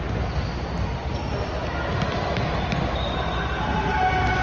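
A basketball bouncing on a gym floor during a game: a few separate sharp bounces over the steady background noise of the gym.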